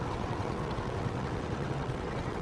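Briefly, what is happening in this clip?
Tractor engines running at a steady, loud level as the tractors go by in a parade.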